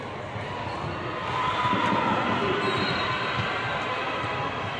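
Spectators cheering and shouting at a youth volleyball match in a gym, swelling about one and a half seconds in. A single sharp smack right at the start.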